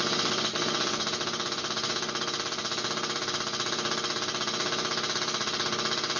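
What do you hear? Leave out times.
Milwaukee M18 Fuel cordless impact driver hammering steadily on its lowest speed setting, slowly driving a 3.5-inch wood screw into timber. On this setting it is slow and has much reduced torque.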